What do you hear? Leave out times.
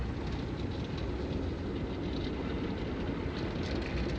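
Automatic tunnel car wash heard from inside the car: cloth wash brushes scrubbing over the windshield and body amid a steady rumble of water spray and machinery.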